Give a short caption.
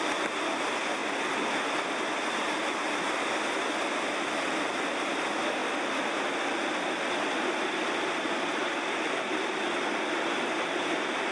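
Steady rushing of whitewater rapids on an artificial slalom course.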